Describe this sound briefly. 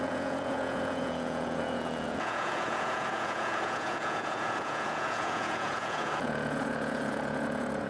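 The engine of a side-by-side off-road vehicle running while driving a dirt trail, heard from on board over a steady rushing of tyre and wind noise.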